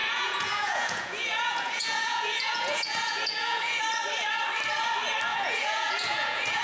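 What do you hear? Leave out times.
Live court sound of a women's basketball game: a basketball bouncing on the hardwood floor amid players' and spectators' voices, with sharp clicks now and then, echoing in a large gym.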